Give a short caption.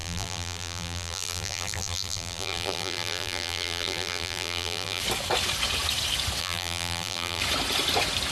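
Water pouring and trickling steadily, with a few sharp knocks of a container.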